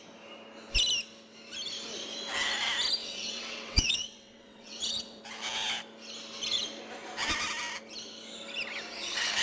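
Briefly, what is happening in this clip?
Rainbow lorikeets calling in a dense run of short, high screeches and chirps, some gliding in pitch, with a steady low hum underneath.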